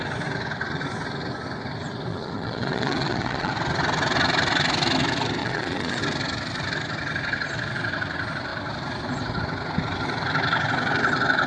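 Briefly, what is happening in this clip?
Passenger train pulling away around a curve: a low rumble of wheels on rail and the distant diesel locomotive.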